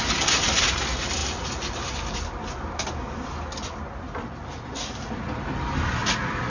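Hands working vinyl flooring pieces and tools on a workbench: several light taps and clicks, scattered through the middle, over a low steady rumble.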